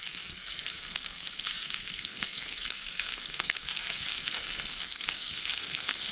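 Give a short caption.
Grouse meat frying in butter in a cast-iron skillet over a campfire. A quieter crackle with a few knocks first.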